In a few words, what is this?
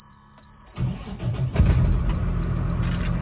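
truck engine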